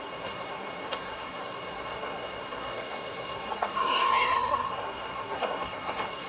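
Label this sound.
train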